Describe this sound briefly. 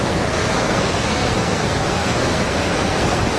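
Steady rush of airstream and engine noise in the cargo hold of a transport aircraft flying with its rear ramp open during a night airdrop.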